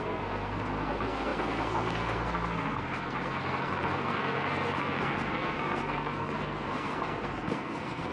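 City street traffic: vehicle engines running and tyre noise swelling through the middle as a vehicle passes, then easing off.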